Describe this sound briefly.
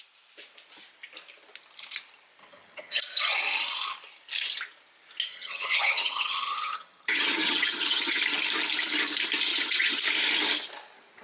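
Kitchen tap running into a glass vase in a stainless-steel sink: a few short spurts.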